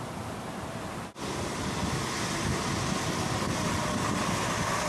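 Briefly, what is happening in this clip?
1960 Chevrolet Bel Air driving toward the microphone.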